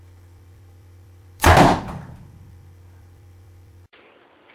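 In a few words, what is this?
potato gun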